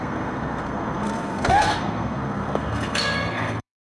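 A steady hiss of roadside traffic, with a sharp knock about one and a half seconds in and a smaller one a second later as a trials bike hops and lands on a low wall, then a brief high squeal near the end. The sound cuts off suddenly.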